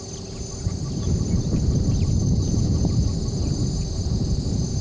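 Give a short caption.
Steady high-pitched buzzing of insects in the bush.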